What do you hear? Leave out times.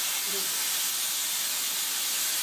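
Plasma cutting torch on a CNC pipe-cutting machine, cutting through a large steel pipe wall with a steady, unbroken hiss.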